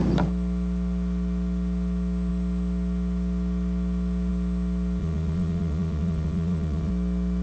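Steady electrical mains hum and buzz from the sound system, settling in after a short rush of noise that ends in a click about half a second in.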